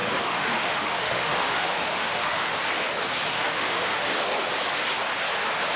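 Panavia Tornado F3 jet fighter's twin RB199 turbofan engines, a loud, steady, rushing roar as the jet rolls along the runway.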